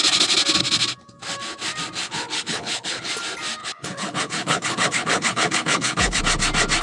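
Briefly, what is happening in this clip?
Hand sanding wood with a sandpaper-wrapped sanding block.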